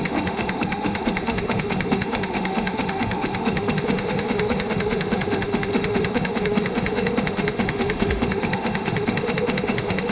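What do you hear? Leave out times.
Sailrite Fabricator industrial walking-foot sewing machine stitching at a steady speed: a rapid, even run of needle strokes over the motor's hum. It is sewing 2-inch heavy-duty nylon webbing down through five layers of heavy canvas.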